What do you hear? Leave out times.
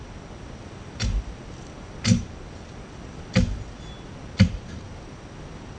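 Machete chopping at branches and brush.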